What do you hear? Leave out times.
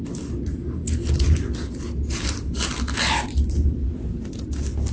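Foil trading-card pack wrapper being torn open and crinkled by hand: irregular crackling rustles throughout, with a few sharper tears.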